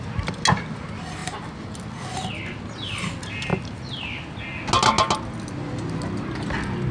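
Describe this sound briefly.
Knife knocking on a wooden chopping board while a garfish is scored, with metallic clinks.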